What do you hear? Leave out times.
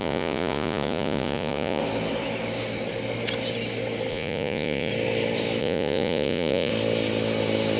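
A motor running steadily with an even, low hum.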